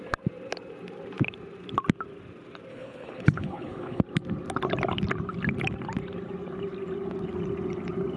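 Reef aquarium water gurgling and bubbling over a steady pump hum, with scattered sharp clicks and knocks; the gurgling grows louder from about four and a half seconds in.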